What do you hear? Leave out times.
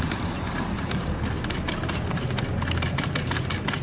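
Sewing machine stitching steadily, its needle mechanism clicking at a rapid even rate as it topstitches an embroidered neckline patch onto fabric.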